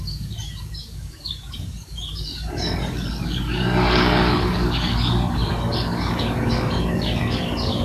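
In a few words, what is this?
bird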